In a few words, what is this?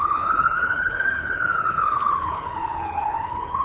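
siren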